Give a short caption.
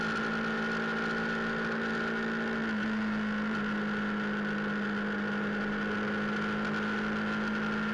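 Rieju Marathon Pro supermoto's engine running at steady riding revs, its pitch stepping up and down a few times.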